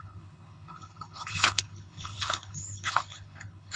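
Short, faint scrapes of fingers working thick cream out of a plastic jar and wiping it into a glass bowl. A few strokes come from about one and a half seconds in, over a low steady hum.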